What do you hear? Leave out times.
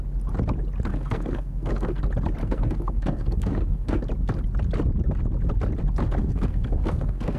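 Wind buffeting the microphone in a loud, irregular low rumble, with water lapping against the hull of a small open boat.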